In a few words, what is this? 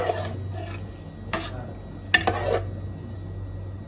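spoon in pot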